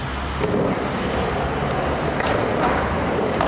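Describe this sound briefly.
Skateboard rolling on concrete with several sharp clacks and knocks of the board as a skater does a trick on a wooden box, over a steady low rumble.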